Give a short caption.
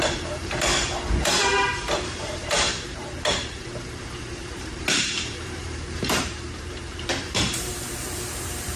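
Irregular sharp metal knocks and clanks, about a dozen, during body-shop frame-pulling work on a van.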